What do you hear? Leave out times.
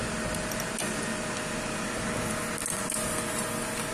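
A few sharp, scattered clicks from hand work on the fire alarm panel's screw-terminal block as the printer cable wires are fitted, over a steady electrical hum with two faint steady tones.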